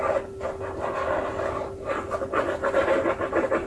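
Plastic squeeze bottle of acrylic paint being squeezed, paint and air sputtering from the nozzle in short, soft, irregular spurts.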